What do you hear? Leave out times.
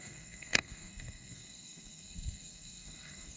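A steady high-pitched insect chorus.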